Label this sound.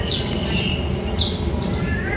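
birds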